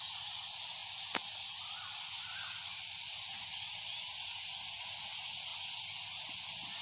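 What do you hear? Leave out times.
Steady, dense high-pitched hiss of chittering from a huge roosting colony of Geoffroy's rousette fruit bats in a cave pit, with a few separate squeaks standing out.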